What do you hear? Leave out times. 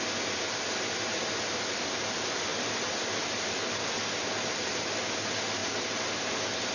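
Wet tube polisher running with a metal tube feeding through its polishing heads: a loud, steady hissing rush with a constant humming tone underneath.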